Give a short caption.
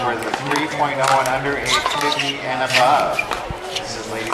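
Several sharp pops of pickleball paddles striking the plastic ball during a rally, with people talking over them.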